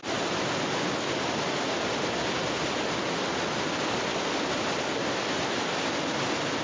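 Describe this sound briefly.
Ahr river in flood: fast, swollen water rushing and churning over rapids, a steady dense rush of water.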